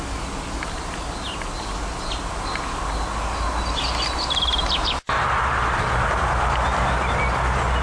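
Small birds chirping, with a short rapid trill about three and a half seconds in, over a steady low outdoor rumble. The rumble grows louder after a brief dropout about halfway.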